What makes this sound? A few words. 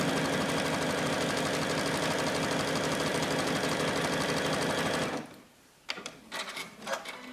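sewing machine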